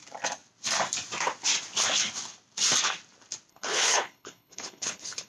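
Rustling, rubbing handling noise as a cross-stitch project and its things are got ready: a run of scratchy strokes, about one or two a second, busiest in the middle.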